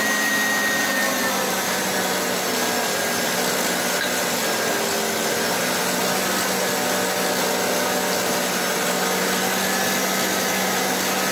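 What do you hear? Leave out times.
Kenwood kitchen machine's meat-grinder attachment running steadily, its electric motor humming evenly as it minces pork, chicken breast, onion and soaked bread pushed down the feed tube.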